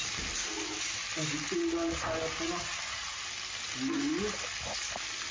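Chicken pieces, onions and sweet peppers sizzling in a frying pan on a stove burner: a steady frying hiss with scattered small crackles.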